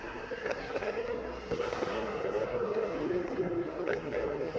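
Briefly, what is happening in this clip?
Ice-hockey play heard from inside the goal: skate blades scraping and carving on the ice, with scattered sharp clacks of sticks and puck over a steady rink hum.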